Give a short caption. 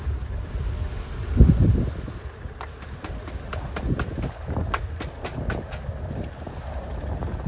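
A wooden package of honey bees being tapped to knock the cluster down and out into the hive.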